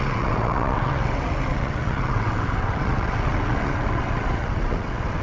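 Motorcycle riding along a busy highway: steady engine and wind noise mixed with the rush of passing traffic.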